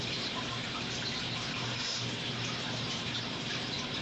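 Steady rain, an even hiss with scattered small drop sounds and one brief louder splash about two seconds in.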